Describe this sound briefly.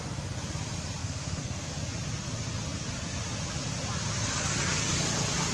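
Steady outdoor background noise with a low rumble, even throughout and with no distinct event standing out.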